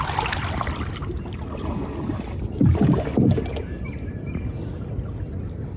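Water splashing and trickling as a hand trails through river water alongside a wooden boat, with two dull thumps a little past halfway.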